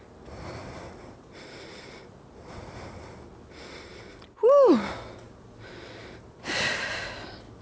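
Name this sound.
breathing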